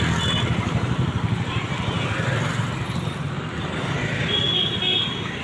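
Busy road traffic with motorcycles running past, and short high-pitched horn toots just after the start and again about four and a half seconds in.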